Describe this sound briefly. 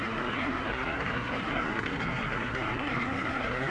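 Mosquito NRG hang-glider power harness, a small two-stroke engine driving a pusher propeller.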